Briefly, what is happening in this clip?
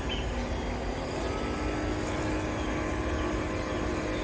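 Radio-controlled model fast ferry's electric drive motors whining as it manoeuvres, over a steady low rumble.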